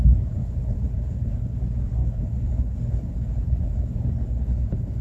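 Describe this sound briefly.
Apple Pencil tip tapping on the iPad's glass screen.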